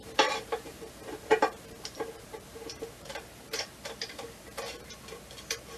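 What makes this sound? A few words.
tripod leveling base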